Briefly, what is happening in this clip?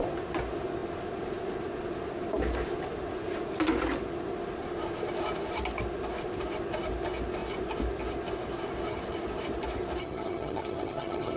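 Inverter circuit board being handled and shifted on a workbench: a few short scrapes and light knocks.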